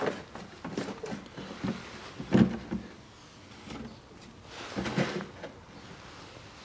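A plastic canister and hose being handled and set on the floor: a few irregular knocks and rustles, the loudest about two and a half seconds in and another cluster about five seconds in.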